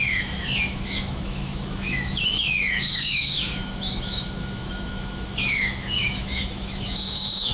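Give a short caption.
Nightingale singing: phrase after phrase of rapid, mostly downward-sweeping notes and trills, with a few long level whistles and short pauses between phrases. A low steady hum runs underneath.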